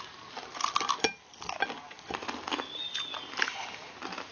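Fried chicken being eaten by hand close to a table microphone: crisp crunching bites and chewing, with scattered sharp clicks, the strongest about a second in and at the very end.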